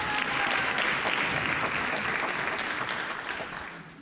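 Audience applauding in a concert hall, building quickly and then dying down near the end.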